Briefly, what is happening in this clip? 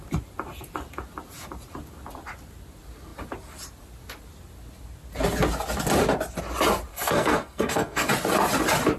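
Hands handling a GoPro on its stick and plastic accessories.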